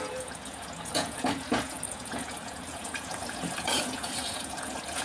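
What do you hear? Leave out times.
Metal ladle stirring thick prawn curry in a clay pot: a steady wet squelching and stirring, with a few sharp knocks of the ladle against the pot.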